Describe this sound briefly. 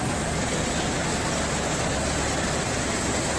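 Steady, even background din of an indoor play area, with no single distinct sound standing out.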